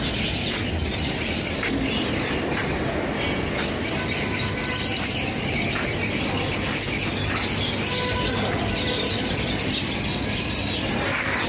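Outdoor ambience with small birds chirping now and then over a steady background hiss, and one short noise about eleven and a half seconds in.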